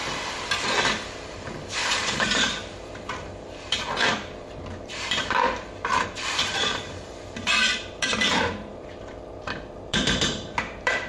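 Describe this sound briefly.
A metal slotted spoon stirring red lentils in water in a metal pot.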